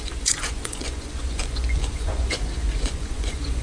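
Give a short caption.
Close-miked mouth sounds of a person chewing food, with scattered wet clicks and smacks.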